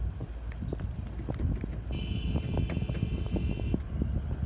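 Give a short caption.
Off-road vehicle running across rough desert ground: a continuous low rumble with crackles and gusts.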